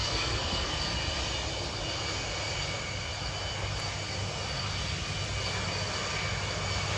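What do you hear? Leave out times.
Antonov An-124-100's four Progress D-18T turbofan engines running as the freighter rolls along the runway.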